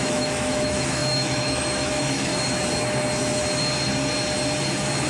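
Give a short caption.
Upright bagged vacuum cleaner running steadily: an even rush of air with a constant motor whine.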